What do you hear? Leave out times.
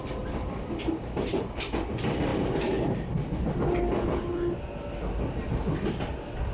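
Running sound inside a JR East E233 series electric commuter train nearing a station.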